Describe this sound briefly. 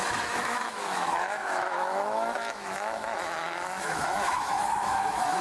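Drift car's engine revving up and down again and again as it slides sideways, with the rear tyres screeching and spinning on the tarmac.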